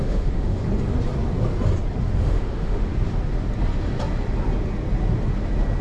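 Gornergrat Railway cogwheel train running downhill: a steady low rumble with a few sharp clicks, about four and six seconds in.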